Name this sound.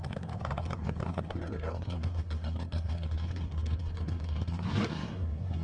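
car engine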